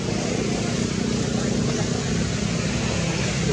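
Steady low rumble of outdoor background noise, with indistinct voices mixed in.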